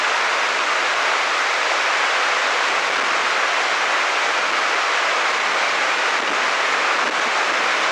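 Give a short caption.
Waterfall tumbling down a rocky channel: a steady, loud rush of white water.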